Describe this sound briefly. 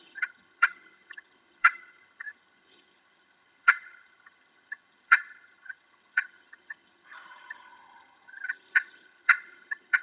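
Wild turkeys calling: a string of short, sharp, irregularly spaced clucks and cutts.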